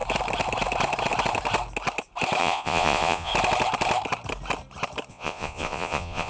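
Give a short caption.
Airsoft rifles firing long rapid strings of BBs, shots overlapping into a steady rattle.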